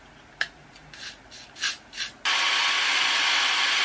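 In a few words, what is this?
hair dryer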